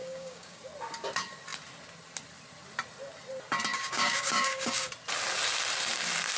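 A knife cutting a steamed egg cake in a stainless-steel bowl: the blade clicks and scrapes on the steel, with a quick cluster of knocks that leave the bowl ringing. About five seconds in, a louder steady sizzle of onions frying in hot oil in a wok takes over.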